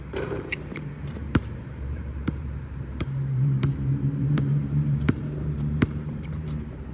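Basketball dribbled on an outdoor asphalt court, sharp bounces about once a second. Underneath is the low hum of a passing road vehicle, which grows louder in the middle.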